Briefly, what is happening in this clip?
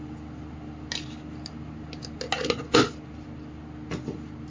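A steel spoon clinks a handful of times against a stainless-steel mixing bowl.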